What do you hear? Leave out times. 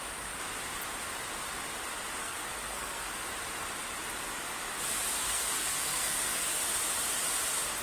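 Steady faint hiss of background room noise, with no distinct event.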